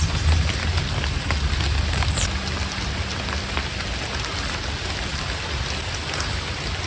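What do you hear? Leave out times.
Light rain falling on forest foliage: a steady soft hiss with scattered single drops ticking.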